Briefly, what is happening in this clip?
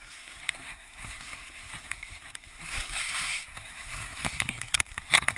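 Skis scraping and hissing over snow.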